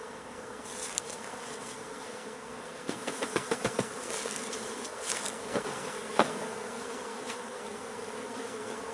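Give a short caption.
A swarm of honey bees humming steadily, a low even drone, as the shaken-down swarm crowds around and into a hive box.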